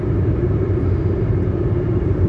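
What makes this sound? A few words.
car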